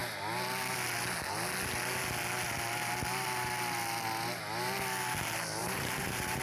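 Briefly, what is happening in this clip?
Backpack brush cutter's 42cc engine running at high speed, its square 2.4 mm nylon line slashing through tall cogon (lalang) grass.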